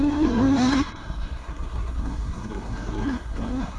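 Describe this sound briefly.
Dirt bike engine heard from on the bike, revving up and easing off over and over while riding a dirt track, with wind buffeting the microphone.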